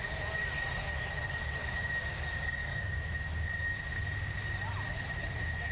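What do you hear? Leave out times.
F-16 fighter's jet engine holding a steady high whine on the runway.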